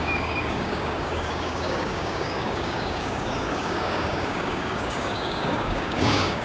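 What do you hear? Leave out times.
Steady rush of the Rhône flowing past.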